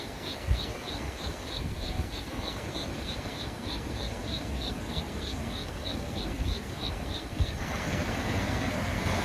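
A small animal's high, short chirp repeated evenly about three times a second, over a low outdoor rumble. The chirping stops near the end, where a louder steady hiss sets in.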